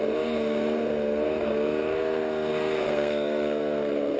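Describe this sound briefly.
Polaris Ultra 680 three-cylinder two-stroke snowmobile engine, piped, swapped into a Polaris Scrambler quad. While riding, its pitch keeps rising and falling with the throttle.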